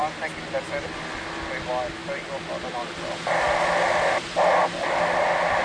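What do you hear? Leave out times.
Amateur FM satellite downlink (AO91) heard through a receiver's speaker: thin, band-limited voices of distant operators exchanging call signs and reports, too weak and distorted to follow. Several times the voices give way to patches of FM hiss, as signals fade or stations double up.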